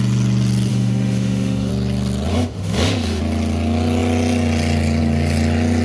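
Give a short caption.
A 1,500-horsepower monster truck engine running hard as the truck drives, its pitch rising and falling with the throttle.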